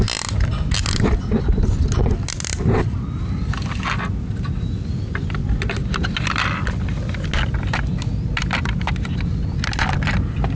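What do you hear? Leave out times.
Toy fire trucks handled by hand.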